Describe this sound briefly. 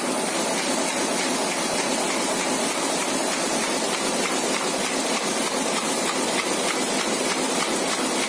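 Komori Lithrone 426 four-colour sheetfed offset press running: a steady, dense mechanical clatter of very fast ticks with a high hiss throughout.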